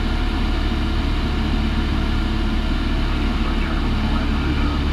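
Single-engine light aircraft's piston engine and propeller in flight, a steady unchanging drone heard from inside the cockpit.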